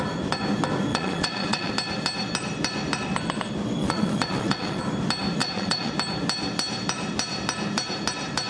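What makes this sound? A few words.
hammer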